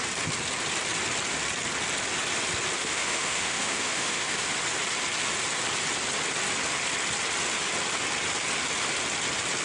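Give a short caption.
Heavy rain pouring down in a steady hiss, with a few brief low thumps.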